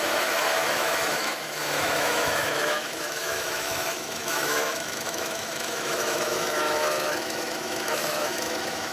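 Vertical milling machine's spindle cutter routing a scoop into the back of a Kashmiri willow cricket bat blade: a steady motor whine with the rough cutting of wood, dipping briefly a few times as the blade is fed along.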